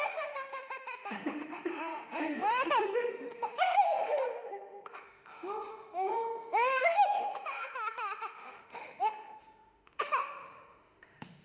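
A baby laughing in repeated bursts of high-pitched belly laughs that rise and fall in pitch, dying down near the end.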